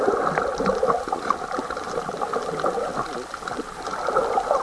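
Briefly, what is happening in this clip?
Muffled underwater sound of water moving and gurgling around a submerged camera.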